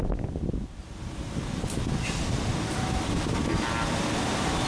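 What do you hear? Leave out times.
Diesel-electric locomotive hauling a passenger train slowly into a station: a steady engine drone with wheels rumbling on the rails and irregular low thumps.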